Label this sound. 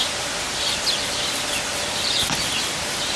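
bird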